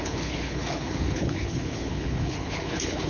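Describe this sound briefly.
Street traffic: motor vehicle engines running steadily, swelling and easing as vehicles move past.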